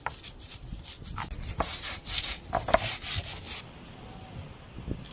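Stone roller scraping back and forth over a grooved stone grinding slab (sil-batta), crushing dry spices and chillies in irregular gritty strokes. About three and a half seconds in, the strokes stop and the sound drops to a faint background.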